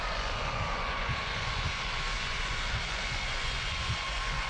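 Vickers VC10's four rear-mounted Rolls-Royce Conway turbofans running loud as the jet makes a fast taxi run down the runway. A high whine falls in pitch over the first two seconds, then holds steady above a low rumble.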